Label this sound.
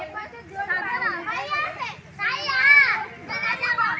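children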